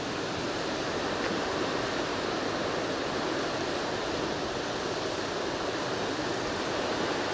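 Steady rushing of a creek waterfall: an even hiss of falling water with no pauses or changes.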